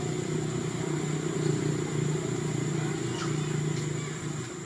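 Steady low drone of a running engine, with a thin, steady high whine above it.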